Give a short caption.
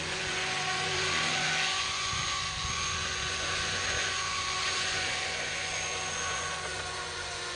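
Trex 500 electric RC helicopter in an Airwolf scale body.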